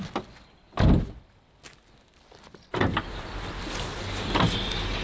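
A loud, heavy thump about half a second in, then a sharp knock about two seconds later and a lighter click near the end, over a steady low background noise that starts with the knock.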